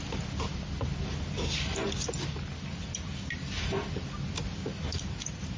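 Light splashing and dripping water with scattered small clicks as a small turtle is handled and lifted out of a shallow plastic tub of water, over a steady low hum.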